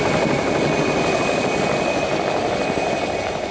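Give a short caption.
PZL-Świdnik Mi-2 helicopter in flight: rotor thrum with the steady high whine of its twin turboshaft engines.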